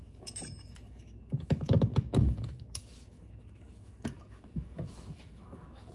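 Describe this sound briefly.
Metal mounting hardware being handled: scattered clicks and clinks of bolts, washers and a metal plate on a boat deck.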